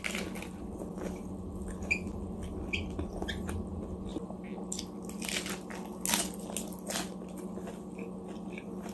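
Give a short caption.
Close-miked eating and food handling: crunching and chewing, with crisp iceberg lettuce leaves crackling and a fork clicking, over a steady low hum.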